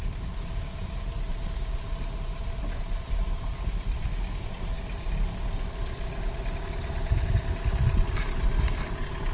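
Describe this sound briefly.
Yamaha outboard motor idling steadily: a constant low rumble with a steady hum on top.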